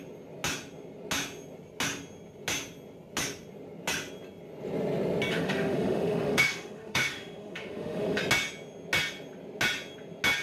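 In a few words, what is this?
hammer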